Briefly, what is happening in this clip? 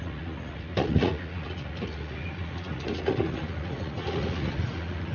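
Komatsu hydraulic excavator's diesel engine running steadily as it loads soil into a dump truck.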